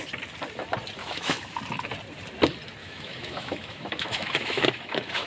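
Water splashing and sloshing in irregular bursts beside a small boat as people move and handle it in the water, with a single sharp smack a little before the middle.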